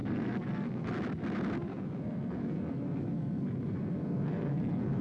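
Battle sounds on an old newsreel soundtrack: a steady low rumble of explosions and gunfire, with a cluster of sharper reports in the first two seconds.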